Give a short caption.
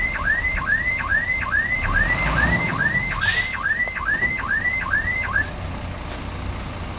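Backup alarm of a heavy earthmoving machine chirping rapidly and evenly over its loud running engine.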